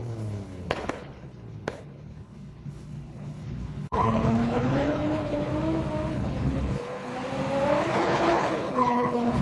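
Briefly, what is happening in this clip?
Car engine revving: steady running.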